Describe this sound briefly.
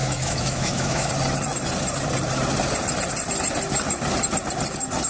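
Komatsu D68ESS crawler bulldozer's diesel engine running steadily as the machine travels, with rattling from its steel tracks.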